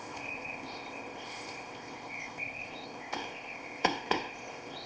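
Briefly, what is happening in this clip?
Kitchen handling sounds: a handful of sharp knocks and clinks of utensils and dishes against ceramic plates.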